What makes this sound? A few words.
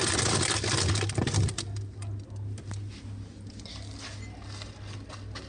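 plastic packet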